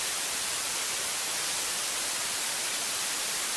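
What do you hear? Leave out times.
Die grinder running a surface-conditioning 'cookie' disc against metal, cleaning the steering knuckle's mounting surfaces for the new wheel bearing assembly.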